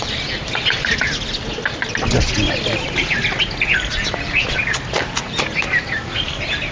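Many small birds chirping and twittering in the background, with a few sharp clicks or taps about half a second in, around one and a half seconds in, and a cluster around four and a half seconds in.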